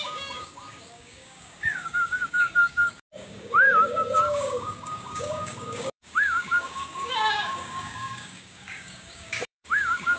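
Zebra dove (perkutut) cooing in repeated phrases, each a rising-then-falling opening note followed by a quick string of short stuttering notes. Other birds call more faintly in the background.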